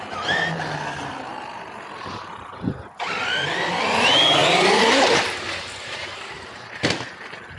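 Traxxas Sledge RC monster truck's brushless electric motor whining up and down in pitch, with its tyres rolling on concrete. From about three seconds in it goes to full throttle for around two seconds, the whine rising and loudest, then eases off; a single sharp knock comes near the end.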